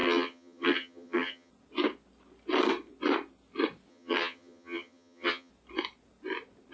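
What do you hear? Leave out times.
A person chewing crunchy meat granola, made of dehydrated beef with coconut flakes and macadamia nuts.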